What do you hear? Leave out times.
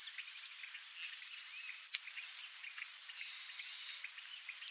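A steady, high-pitched insect chorus.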